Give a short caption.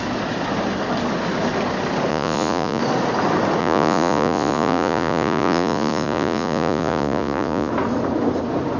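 A motor vehicle passing out of sight.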